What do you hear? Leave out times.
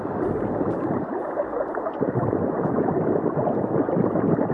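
Steady underwater bubbling and gurgling of scuba divers' exhaled air.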